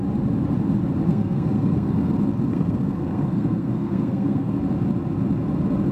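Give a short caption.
Boeing 737 MAX 8's CFM LEAP-1B engines in reverse thrust during the landing rollout on a wet runway, heard from the cabin over the wing: loud, steady engine and rolling noise.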